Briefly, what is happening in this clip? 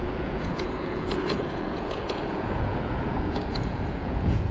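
Steady low wind rumble and road-traffic noise on a body-worn camera's microphone, with many scattered light clicks and rattles.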